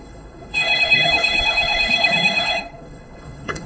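Office telephone ringing: one warbling ring about two seconds long, then a click near the end as the receiver is picked up.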